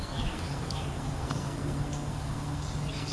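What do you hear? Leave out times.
Small birds singing in short repeated phrases at intervals over a faint steady low hum.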